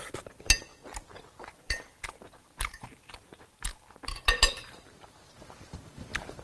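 A person eating at the table: a crunchy bite and chewing, with sharp clinks of a metal knife and fork on a plate, the loudest cluster about four and a half seconds in.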